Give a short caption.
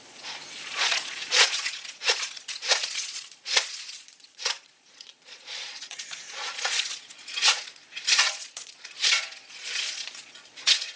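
Boiled asari clams ladled out of a pot of boiling water into a plastic colander.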